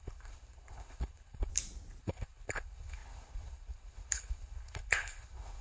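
Clear plastic clamshell pack of laptop RAM modules being pried open by hand: three sharp plastic snaps, about two, four and five seconds in, with fainter clicks between.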